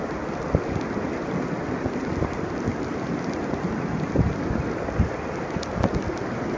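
Heavy rain pouring onto asphalt and a concrete sidewalk, a steady rushing hiss with scattered short thumps.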